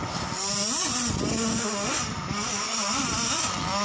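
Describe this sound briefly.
Electric motors of several radio-controlled cars whining, their pitch rising and falling again and again with the throttle as they drive round a snowy track.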